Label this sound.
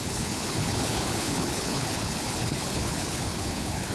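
ocean surf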